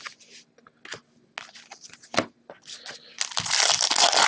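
Light clicks and rustles of trading cards being handled, then the foil wrapper of an Upper Deck hockey card pack being torn open and crinkling, loudest from about three and a half seconds in.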